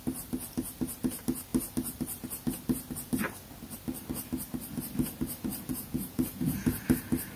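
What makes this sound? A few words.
colour pencil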